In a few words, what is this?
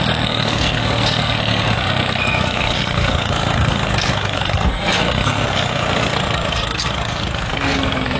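tractor engine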